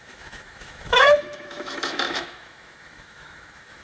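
A heavy steel pellet mill chamber door being opened. A short squeal comes about a second in, followed by a second or so of metallic scraping and rattling as the door swings, then it goes quieter.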